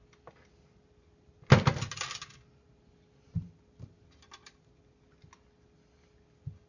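A cat knocking about at a plastic automatic pet feeder: a loud thump with a short rattle about one and a half seconds in, then a few soft knocks and light clicks as it works at the feeder's tray.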